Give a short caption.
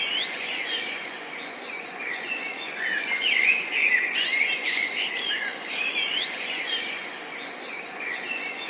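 Forest birdsong.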